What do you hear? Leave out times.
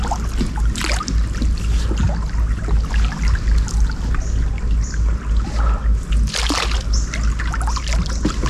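Water trickling and sloshing over a steady low rumble, with three short splashes.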